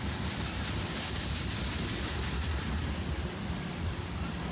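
Loaded coal hopper cars of a freight train rolling on the rails: a steady low rumble with wheel noise, a little louder in the middle. A steady hum comes in near the end.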